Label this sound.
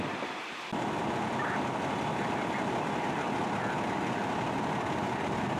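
fire engine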